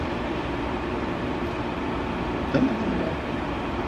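Steady background hum of room noise, with one short vocal sound, falling in pitch, about three seconds in.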